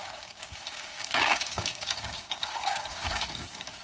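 Dredged chicken breasts frying in olive oil in a skillet: a faint, steady sizzle with small crackles. About one and a half seconds in there is one short, sharp clatter, the loudest sound here.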